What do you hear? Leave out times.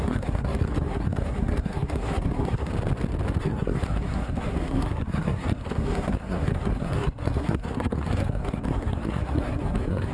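Wind rushing and buffeting over the microphone of a camera mounted on a motorcycle riding at road speed, with the motorcycle's road noise underneath.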